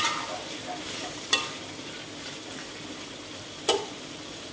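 Prawns in chili paste sizzling in a steel wok while a metal slotted turner stirs them, with three short scrapes of the turner against the wok: at the start, about one and a half seconds in, and near four seconds in.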